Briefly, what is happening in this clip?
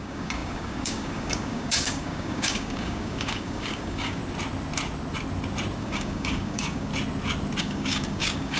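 An R8 collet being tightened into a steel slot-cutting fixture by hand.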